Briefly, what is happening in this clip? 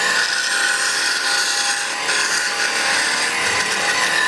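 Small benchtop bandsaw running with a steady whine.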